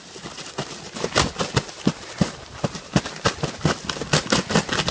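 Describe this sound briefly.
A shot Rio Grande wild turkey gobbler flopping in its death throes, its wings beating against the ground in rapid, irregular thumps.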